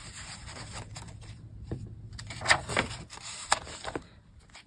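Soft paper rustling as the pages and paper inserts of a junk journal are handled and turned, with two sharper paper swishes about a second apart past the middle.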